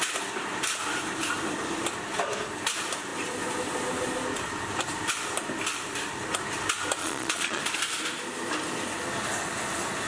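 Large metal shears, one handle clamped in a bench vise, cutting thin sheet metal: irregular sharp metallic clicks and crunches of the blades and the rattling sheet, over a steady clattering background.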